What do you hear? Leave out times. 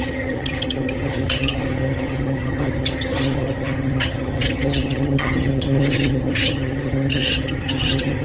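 Y-shaped vegetable peeler scraping strips of skin off a raw potato.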